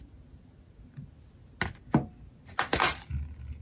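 A few sharp clicks and taps of small metal fishing tackle (a swivel and wire) being handled and set down on the work surface, in two pairs about one and a half and two and a half seconds in, the second pair the louder.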